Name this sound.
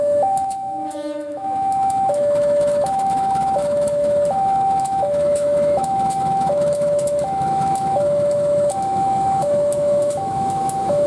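level crossing alarm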